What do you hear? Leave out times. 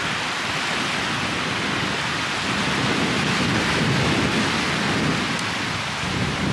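Steady rushing noise of wind buffeting the microphone, with small lake waves washing onto a rocky shore.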